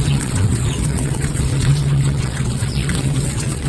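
Guinea pigs chewing fresh grass, a faint, rapid crunching and ticking over a steady low hum, with a few faint bird chirps.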